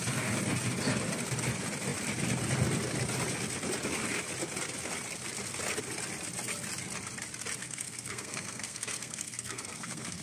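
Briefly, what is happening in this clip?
Twin-shaft industrial shredder tearing up scrap metal: a continuous, dense crunching and clattering of steel being ripped apart between the cutter hooks.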